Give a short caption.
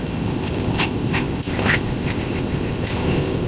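A schipperke scuffling with a dog bed and blanket on a couch, making short dog noises among scattered scraping sounds.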